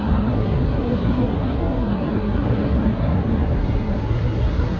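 Ocean surf breaking and washing over a rocky beach, a steady rush of noise, with wind buffeting the microphone.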